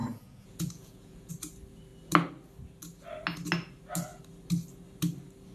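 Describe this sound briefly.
Stone pestle pounding garlic in a granite mortar.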